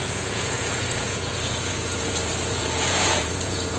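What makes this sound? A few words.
water spray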